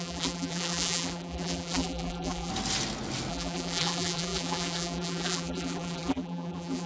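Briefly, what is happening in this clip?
Steady kitchen hiss with scattered soft clicks and crinkles as a gloved hand handles food on a cutting board.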